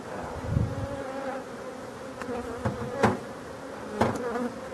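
Honeybees buzzing in a steady hum around an opened hive whose frames are covered in bees. Two sharp clicks come about a second apart midway through.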